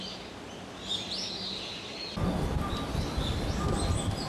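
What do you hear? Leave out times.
Small birds chirping and twittering in outdoor ambience.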